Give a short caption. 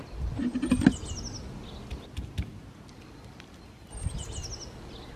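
Scattered sharp knocks and clicks.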